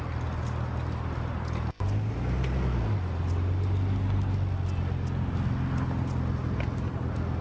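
Car engine running close by, a steady low-pitched sound, as a red Nissan 300ZX moves slowly past. The sound cuts out for an instant about one and a half seconds in.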